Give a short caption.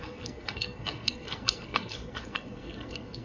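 A person chewing and biting food, with irregular crunches and mouth clicks and a few louder bites.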